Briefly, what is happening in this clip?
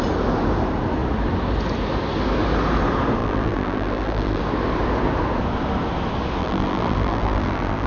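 City street traffic.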